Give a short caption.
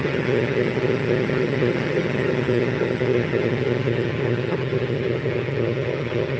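A roughly century-old Westinghouse electric table fan, freshly rewired and oiled, running steadily: a constant motor hum under the even whir of the spinning blades.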